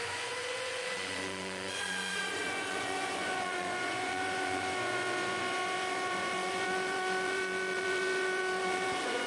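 Electric drill in a drill guide boring a 3/4-inch dog hole with a carbide-tipped Forstner bit into a wooden workbench top. The motor whine spins up, drops in pitch about two seconds in as the bit bites into the wood, then runs steadily under load. It dips briefly near the end as the drill is slowed for a clean exit cut.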